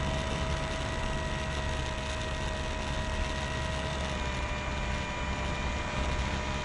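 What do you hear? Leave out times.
Model airplane's motor and propeller running steadily in flight, heard through the onboard camera with rushing air.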